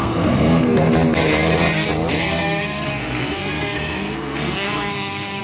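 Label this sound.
dirt bike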